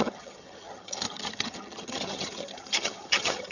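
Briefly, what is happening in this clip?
Plastic cellophane inner-cover sheet crinkling and crackling as it is peeled off the top bars of a beehive.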